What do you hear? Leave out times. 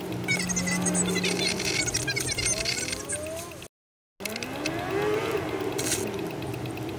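Car interior driving sound, sped up, with the engine's pitch rising and falling in quick glides as the car slows and accelerates through traffic.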